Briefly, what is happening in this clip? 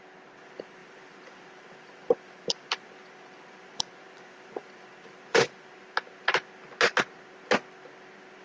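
Computer keyboard keys clicking in irregular single presses and quick clusters.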